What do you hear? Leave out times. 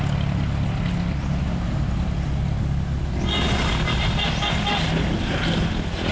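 Steady low rumble of a running vehicle engine.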